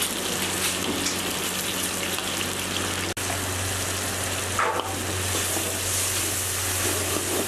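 Hot oil sizzling and bubbling in a large iron wok as sliced onions and a green paste fry and are stirred with a long metal ladle, with a steady low hum underneath. A short sharp sound about four and a half seconds in.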